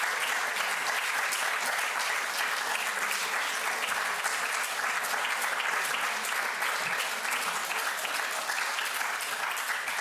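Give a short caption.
Audience applauding.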